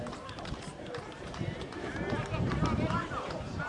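Men's voices shouting and calling across a rugby field, louder and more crowded from about two seconds in.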